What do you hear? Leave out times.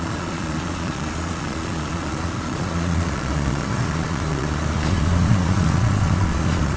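Scania CN270UB city bus heard from a passenger seat in the cabin.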